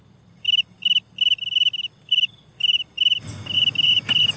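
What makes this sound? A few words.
cricket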